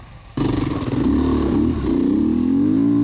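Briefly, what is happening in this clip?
KTM dirt bike engine revving in bursts as the bike rides over sand dunes, the pitch climbing and dropping with the throttle.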